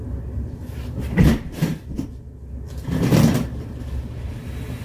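A mattress being manoeuvred onto a black metal platform bed frame: a sharp thump a little over a second in with a lighter knock just after, a longer rustling slide of the mattress about three seconds in, and another thump at the very end.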